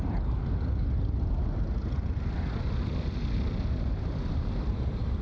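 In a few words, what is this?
aircraft engine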